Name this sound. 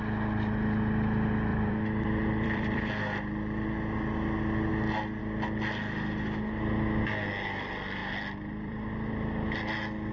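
wood chipper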